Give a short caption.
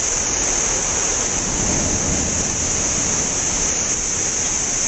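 Steady outdoor ambience: an even rushing hiss, like wind or distant surf, under a constant high-pitched whine.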